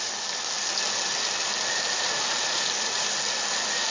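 Slabs of bone-in black-pork belly sizzling steadily on a hot tabletop grill grate, a loud even hiss of fat frying during the meat's first sear (chobeol).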